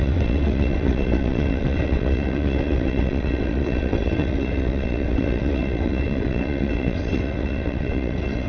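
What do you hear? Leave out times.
CN freight train rolling past at a level crossing.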